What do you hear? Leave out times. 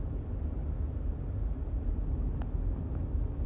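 Steady low rumble of a car driving at about 45 mph, heard from inside the cabin, with a few faint ticks scattered through it.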